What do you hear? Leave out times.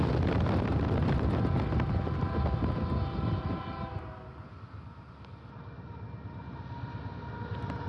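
Freight locomotive air horn sounding for a grade crossing.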